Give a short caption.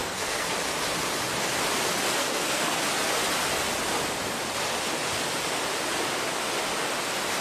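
Sea waves breaking and washing against a rocky shore of boulders.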